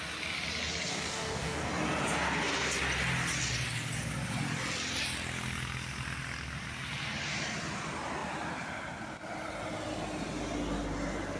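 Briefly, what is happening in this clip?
Motor vehicles passing on a highway.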